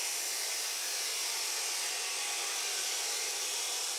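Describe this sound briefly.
Ridgid abrasive chop saw's cut-off disc grinding through square steel tubing, a loud, steady rushing noise.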